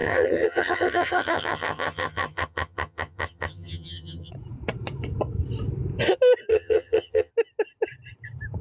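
A person laughing hard in a long run of rapid 'ha' bursts, about five a second, that trails off after a few seconds; after a low rumbling pause, a second, shorter run of laughter follows.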